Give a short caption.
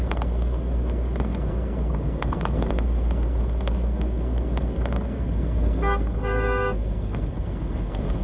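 Truck engine running and tyre and road noise heard from inside the cab while driving.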